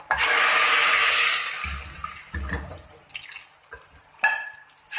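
Hot ginger-and-garlic tadka in oil poured from a small frying pan into daal in a pressure cooker, hitting the liquid with a loud sizzle that starts about a third of a second in and dies away over the next two seconds. A sharp knock comes near the end, and the sizzling starts again just as it ends.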